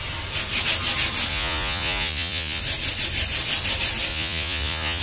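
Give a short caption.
Hand sanding of a Hindustan Ambassador's front fender with sandpaper.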